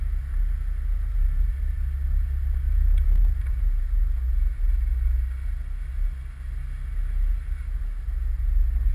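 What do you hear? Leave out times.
Jeep Wrangler JK driving off-road, heard from a hood-mounted camera: a steady low rumble of engine and drivetrain that rises and falls.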